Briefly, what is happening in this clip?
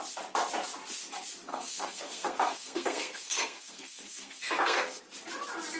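Irregular clinking and scraping of hand tools working a wet cement floor screed, with many short sharp clicks coming in uneven runs.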